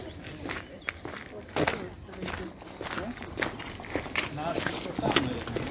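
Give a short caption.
Footsteps on a gravel path at a walking pace.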